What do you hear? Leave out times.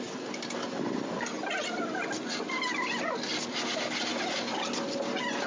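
Steel trowel and profile template scraping and scratching along wet cement mortar while a pillar's cornice is shaped, in many short strokes with a few short squeaks, over a steady low hum.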